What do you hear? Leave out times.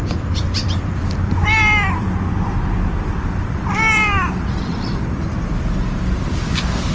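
Stray brown tabby cat meowing repeatedly, about seven meows spread out.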